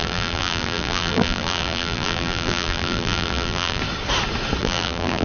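Spinning reel being cranked to retrieve a lure: a soft, even swish about twice a second with each turn of the handle, and one sharp click about a second in.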